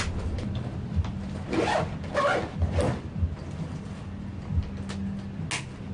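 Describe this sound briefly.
Small handling sounds over a steady low hum.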